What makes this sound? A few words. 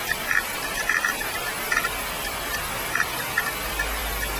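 Geiger counter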